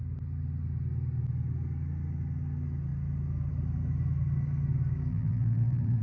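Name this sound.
rumble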